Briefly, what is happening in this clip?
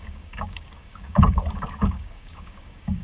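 Small choppy waves slapping and knocking against a kayak's hull.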